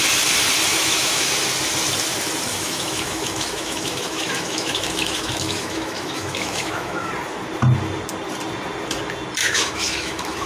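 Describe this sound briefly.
Water poured into a hot metal kadai of fried rice and vegetables sizzles loudly.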